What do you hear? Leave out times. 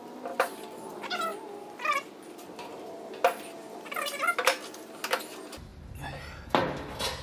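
Hand-operated Woodward Fab sheet metal brake bending a steel patch panel: the leaf's pivots squeak in quick groups of short, wavering chirps, with several sharp metal clanks.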